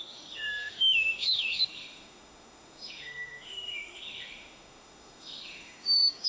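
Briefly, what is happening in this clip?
Hermit thrush singing: a string of short phrases, each starting on a held note and rising into a higher tumbling flourish.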